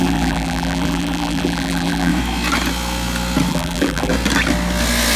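Electric centrifugal juicer's motor running with a steady hum while apple pieces are pushed down the feed chute and ground. A cluster of sharp knocks and clacks comes about two and a half to four and a half seconds in.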